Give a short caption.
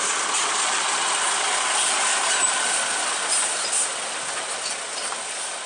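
Road traffic climbing a steep gravel grade: vehicle engines under load and tyres on loose gravel, heard as a steady noise.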